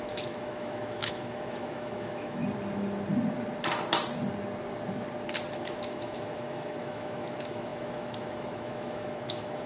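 Scattered small clicks and snaps of cured resin supports being broken and peeled off a resin 3D print's build plate, with a short run of creaks and clicks and the loudest snap about three and a half seconds in. A steady low hum lies underneath.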